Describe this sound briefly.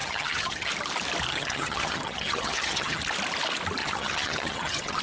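Sea kayak being paddled through a light chop: continuous rushing and splashing of water along the hull, with irregular splashes as the paddle blades dip in and lift out, shedding spray.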